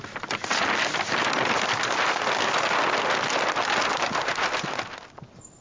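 Dense, fast clatter of several horses' hooves going past, swelling about half a second in and fading out near the end.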